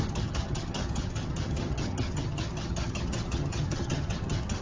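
Hand trigger spray bottle squirting cleaner onto a greasy metal grill drip tray in quick, evenly repeated spritzes, about four or five a second.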